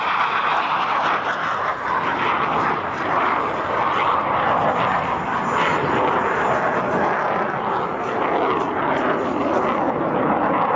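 Jet engine noise from U.S. Air Force Thunderbirds F-16 Fighting Falcons flying a demonstration maneuver, loud and steady.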